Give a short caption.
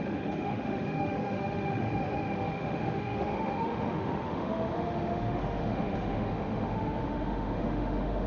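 Shanghai Metro Line 10 train (type 10A02) approaching the station unseen in the tunnel.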